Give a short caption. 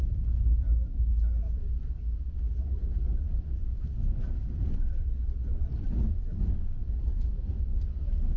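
Steady low rumble of an ITX-MAUM electric train running at speed, heard from inside the passenger cabin, with a few light crackles from a plastic snack wrapper being handled.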